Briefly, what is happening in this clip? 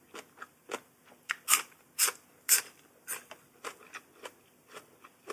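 Close-miked chewing and crunching of food.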